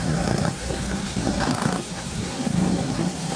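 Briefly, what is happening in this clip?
Domestic cat purring faintly close to the microphone, a steady low purr that swells and eases in a regular rhythm, with a few soft clicks.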